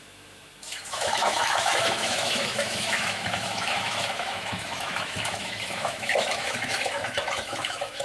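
Chilled wort poured from a stainless steel pot through a sieve and plastic funnel into a glass carboy, splashing into the water already inside. The pour starts about half a second in and runs steadily, easing a little later on as hop residue starts to clog the sieve, with a single sharp clink about six seconds in.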